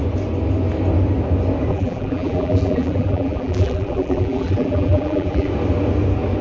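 Tram running along its line, heard from inside the car: a steady low rumble of wheels on rail with a faint steady hum over it. Two brief clicks come about two and a half and three and a half seconds in.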